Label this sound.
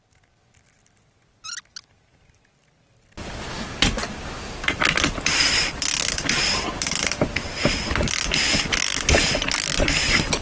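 hand tools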